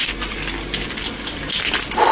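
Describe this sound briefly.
Foil booster-pack wrapper crinkling and being torn open by hand, a run of small crackles.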